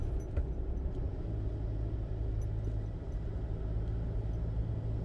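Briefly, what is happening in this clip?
Car driving along a road: steady low rumble of engine and tyres.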